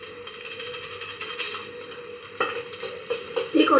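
Metal spatula stirring and scraping chopped vegetables around a metal kadai, with light sizzling from the frying. There are a few sharp knocks of the spatula on the pan, and the scraping grows louder near the end.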